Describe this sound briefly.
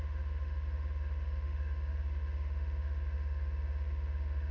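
Radical sports racing car idling in neutral while stationary: a steady low drone with a constant high-pitched whine.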